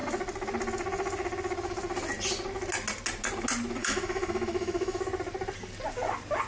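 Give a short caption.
Guinea pig rumbling.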